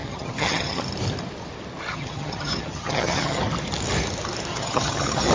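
Wind and sea water washing around a small boat on open water, with a few faint knocks.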